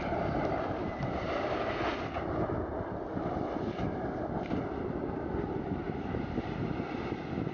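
McDonnell Douglas MD-88 jetliner with rear-mounted Pratt & Whitney JT8D engines, rolling out on the runway just after landing: a steady jet rumble as it slows, quiet for an MD-88.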